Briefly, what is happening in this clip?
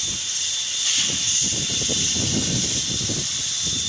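NSW 59 class steam locomotive 5917 letting off steam: a loud, steady hiss with a faint whistling tone in it, over an uneven low rumble.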